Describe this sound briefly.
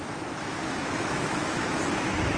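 Rushing stream.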